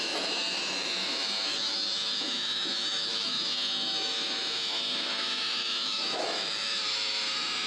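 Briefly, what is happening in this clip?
A small electric motor appliance whirs steadily with a high whine.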